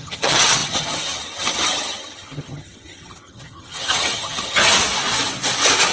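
Dry palmyra palm fronds rustling and crackling in irregular bursts as a long bamboo pole is pushed among them, with a few sharp cracks.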